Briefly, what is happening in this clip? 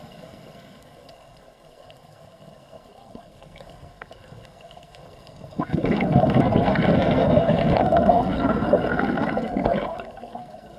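Scuba diver breathing through a regulator underwater.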